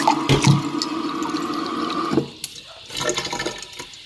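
A stream of tap water pours from a plastic tube fitting into a glass in a stainless steel sink, steady, then shuts off abruptly about two and a half seconds in. Two sharp knocks come about half a second in. After the water stops, the glass is briefly handled.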